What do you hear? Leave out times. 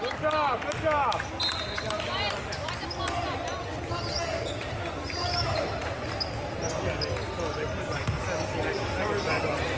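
Live basketball play in a large gym: a basketball bouncing on the hardwood floor as players dribble, short sneaker squeaks on the court, and indistinct voices of players and spectators.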